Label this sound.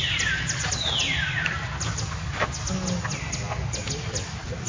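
animal call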